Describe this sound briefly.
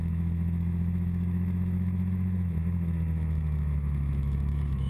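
Early-1980s Suzuki 125 motorcycle engine running under way.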